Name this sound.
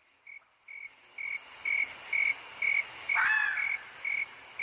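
canid howl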